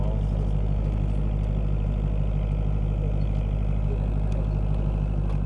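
Tractor engine running steadily at an even speed.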